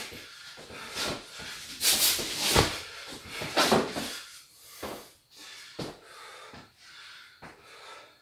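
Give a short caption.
A man's sharp, hissing exhalations with each punch while shadowboxing hooks.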